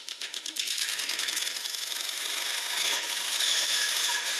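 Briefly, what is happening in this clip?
Clicks and knocks of handling metal parts on a wood lathe.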